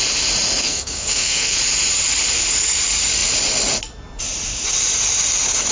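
Airbrush spraying paint onto paper: a steady high hiss of air through the nozzle, broken twice by short stops, very briefly about a second in and for under half a second just after four seconds in.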